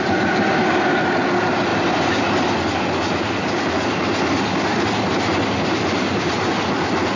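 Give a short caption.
A long freight train of hopper wagons, hauled by an EF66 electric locomotive, passing close at speed. Its wheels rumble and clack steadily over the rail joints.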